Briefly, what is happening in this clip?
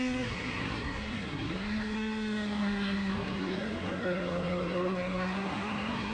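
400 cc supersport racing motorcycle engine at high revs under race load, heard from the bike itself.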